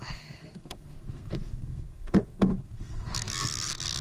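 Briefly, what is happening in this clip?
Low rumble from a sit-on pedal kayak on open water, picked up by a camera mounted on the hull.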